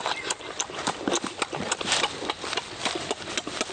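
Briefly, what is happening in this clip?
Close-up chewing and mouth sounds of someone eating cooked squid.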